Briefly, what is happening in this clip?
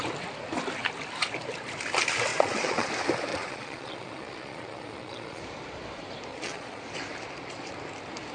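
A golden retriever splashing through shallow water over a steady rushing background.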